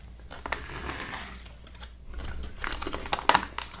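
A plastic food pouch crinkling as a hand handles it and reaches inside, quiet at first, then a run of sharp crackles in the second half.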